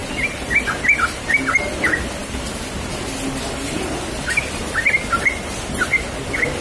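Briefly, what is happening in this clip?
Yellow-vented bulbul singing in short, bubbly phrases of quick chirping notes.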